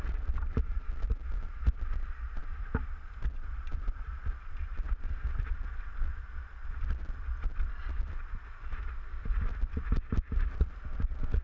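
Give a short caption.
Mountain bike descending a rocky dirt trail: a continuous low rumble of wind buffeting the microphone, with frequent clatters and knocks as the bike rolls over rocks and ruts.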